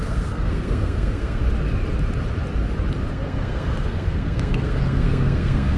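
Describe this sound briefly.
Low, steady rumble of city traffic on wet streets.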